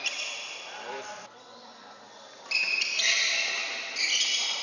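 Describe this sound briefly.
Doubles badminton rallies in a large hall: rackets hitting the shuttlecock with sharp strikes, shoes squeaking high on the court mat, and players' shouts between points.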